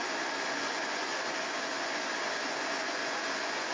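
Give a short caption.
Twin Wren 44 K model turboprop engines running on a scale Cessna 425, a steady turbine whine with propeller noise at constant power.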